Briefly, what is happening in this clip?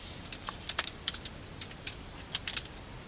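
Typing on a computer keyboard.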